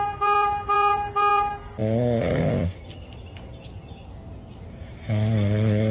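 A vehicle horn tooting five quick times, then a sleeping cat snoring in two long, low breaths.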